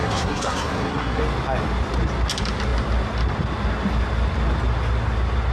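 A few short spoken words among people walking, over a steady low rumble, with scattered light clicks and taps.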